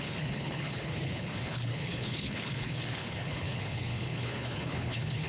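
Several cats crunching dry kibble from a plate: scattered small crunches and clicks over a steady low hum.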